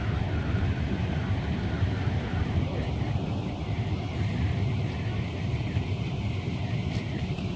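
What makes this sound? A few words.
vehicle engine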